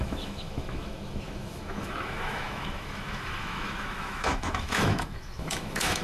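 A wooden house door being shut: a few sharp knocks, the loudest about four and a half seconds in, as the door closes and its latch catches.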